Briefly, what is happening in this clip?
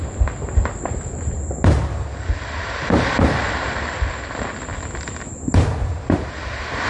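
Aerial fireworks bursting overhead: sharp bangs in quick, irregular succession.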